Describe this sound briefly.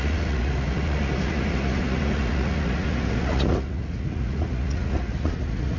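Beechcraft A36 Bonanza's piston engine droning steadily at low power through the landing, with a single low hum.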